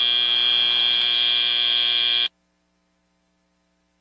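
FIRST Robotics Competition end-of-match buzzer: one steady, buzzy tone that holds for about two and a half seconds and then cuts off suddenly, marking the match clock reaching zero.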